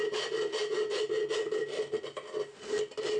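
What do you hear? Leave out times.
Rapid rasping strokes on a thin aluminium container.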